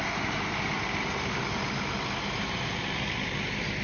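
Fendt 716 Vario tractor's diesel engine running steadily as it tows a long tree trunk along the road.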